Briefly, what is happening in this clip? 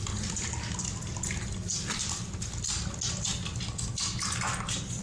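Chinkara fawn suckling milk from a feeding bottle: a rapid run of small wet sucking and smacking clicks, over a steady low hum.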